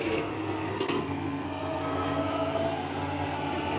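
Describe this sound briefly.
XCMG XE370CA excavator's diesel engine running under load with its hydraulics whining, the whine rising and falling as the boom and bucket move, and scattered metal clanks from the bucket and linkage while it digs and dumps sand.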